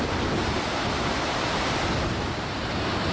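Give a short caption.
Whitewater river rapids rushing and churning over rocks: a steady, loud rush of water with no break.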